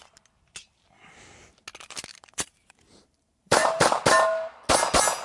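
Ruger American 9mm pistol fired in a quick string of about six shots, starting about three and a half seconds in after a lull with a few faint clicks. Steel targets ring after the hits.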